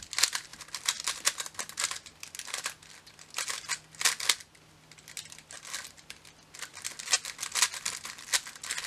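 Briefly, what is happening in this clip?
Magnetic GAN 356 X 3x3 speed cube being turned fast in a timed solve.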